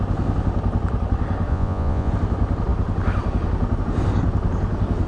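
Yamaha XT 660Z Ténéré's single-cylinder four-stroke engine running steadily at low revs, with an even, unchanging pulse.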